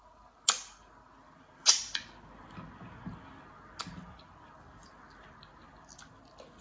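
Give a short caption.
Close-up eating sounds: wet lip smacks, sucking and chewing as egusi and okra soup is eaten by hand.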